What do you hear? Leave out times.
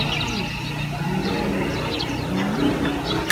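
Domestic pigeons cooing.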